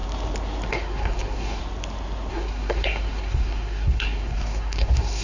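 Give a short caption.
Silicone spatula stirring white chocolate as it melts in a glass bowl, a soft wet stirring with scattered clicks and taps of the spatula on the glass.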